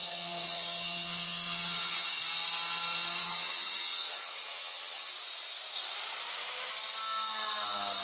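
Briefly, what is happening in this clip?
Handheld electric tile saw with a diamond blade cutting ceramic tile.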